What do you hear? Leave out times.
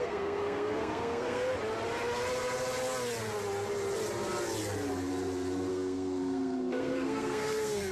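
Road-racing motorcycles at full throttle, engine notes climbing and dropping again and again as the riders change gear.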